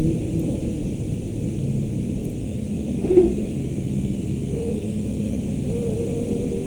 Wesps in Václavice, Czechia - vosy se krmí na spadaných hruškách
Vosy na hruškách a vítr ve větvích hrušní. (Součást festivalu Ars Poetica 2022)